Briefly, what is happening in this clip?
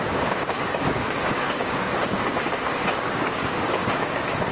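Chepe passenger train running along the track, heard from one of its coaches: a loud, steady rumble and rush of the wheels on the rails, with a few faint clicks now and then.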